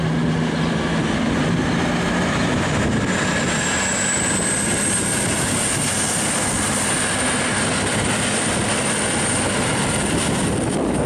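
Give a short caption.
V/Line VLocity diesel railcar passing on the tracks, its diesel engines droning under the noise of wheels on rail.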